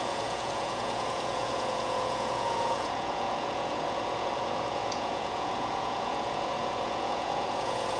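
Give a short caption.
Shop Fox benchtop belt sander running with a steady tone.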